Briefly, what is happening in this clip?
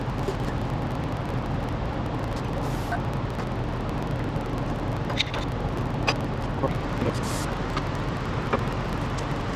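Scattered light metallic clicks and taps as a brake caliper is worked over a new disc rotor, over a steady low droning background hum.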